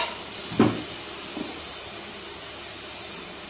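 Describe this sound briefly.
A steady hiss.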